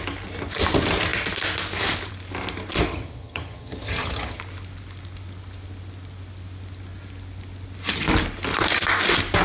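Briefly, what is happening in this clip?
Hands kneading and pressing glossy slime full of glitter and sequins, giving irregular sticky crackles and pops with short quiet pauses.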